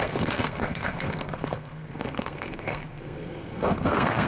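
Crinkling of a clear plastic zip pouch and the snack wrappers inside it being handled, in a cluster of sharp crackles over the first second or so. Near the end comes a denser rustle as the fabric backpack is moved.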